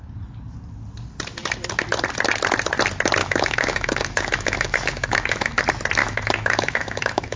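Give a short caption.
A crowd applauding.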